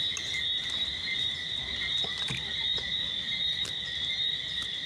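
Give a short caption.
A steady chorus of insects chirring without a break, two high even pitches layered together, with a few sharp light clicks scattered through it.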